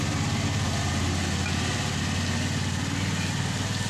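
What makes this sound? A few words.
frying food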